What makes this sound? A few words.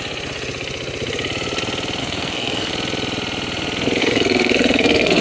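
motorcycle engine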